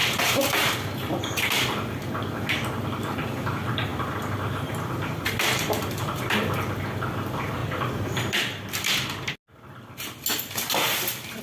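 Rooster pecking at grain on a small metal feed plate and cardboard: irregular sharp taps and clicks, several in quick succession about half a second to half a second in, then more spaced out.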